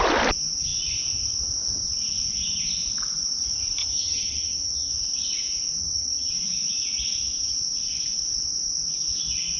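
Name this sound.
water splashing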